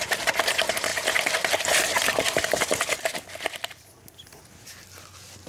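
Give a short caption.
Dental alginate being stirred briskly in a paper cup.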